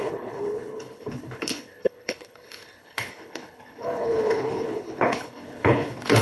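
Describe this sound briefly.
Shotshell reloading press being worked by hand on a 12-gauge shell.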